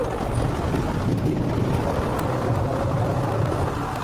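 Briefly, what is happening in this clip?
Toronto subway train rolling along the track, heard from inside the lead car: a steady low rumble of wheels on rails and running gear as the train leaves the tunnel for an open-air stretch.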